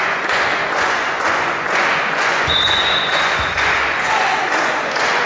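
Volleyball crowd clapping and chanting in a steady rhythm, about two claps a second, with a short high whistle about two seconds in.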